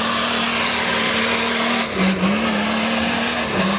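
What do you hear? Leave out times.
Nissan Patrol 4x4's engine held at high revs under load at one steady pitch while it churns through mud.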